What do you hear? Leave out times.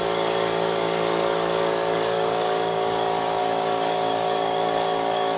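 Husky 1.5-horsepower, 3-gallon portable air compressor running steadily, its pump filling the tank as pressure builds from about 75 to 100 PSI.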